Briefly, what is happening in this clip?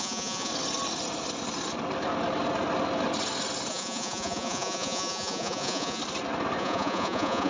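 Homemade table circular saw ripping johar wood.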